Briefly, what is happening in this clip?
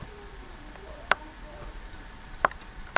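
About seven sharp, separate clicks and taps at irregular intervals, over a faint low background.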